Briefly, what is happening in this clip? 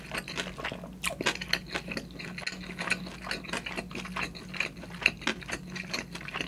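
Close-miked eating: wet chewing with many quick clicks and mouth sounds throughout.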